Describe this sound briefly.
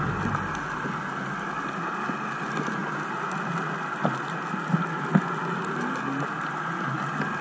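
Steady muffled hiss of water noise picked up by an underwater camera in its housing.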